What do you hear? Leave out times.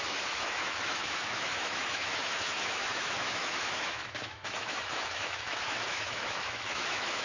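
Long strings of red Vietnamese Tết firecrackers going off in a rapid, continuous crackle of bangs.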